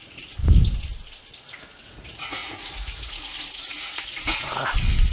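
Hot oil and meatball grease sizzling in a stainless steel stockpot as browned meatballs are lifted out with a slotted skimmer spoon. Two dull thumps come through it, a loud one about half a second in and a softer one near the end.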